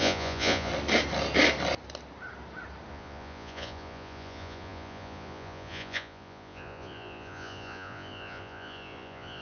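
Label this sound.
hand saw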